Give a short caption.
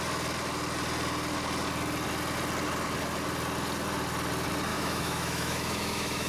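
Chinese clone of the Honda 200cc single-cylinder four-stroke engine running steadily at one speed, working with no issues.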